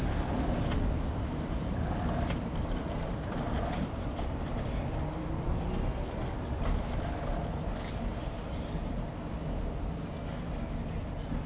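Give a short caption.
Steady low rumble of wind and road noise on a camera carried on a moving bicycle, with a few faint clicks.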